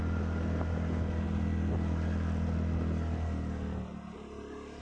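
Motorcycle engine running steadily while riding, then quieter about four seconds in.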